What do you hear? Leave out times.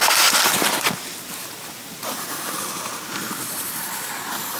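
Pencil drawing on lined notebook paper: faint scratchy strokes.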